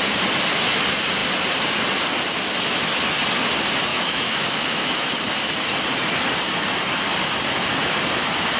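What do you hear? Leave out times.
Freight train of open coal wagons rolling past close by, a steady loud rumble and clatter of steel wheels on the rails.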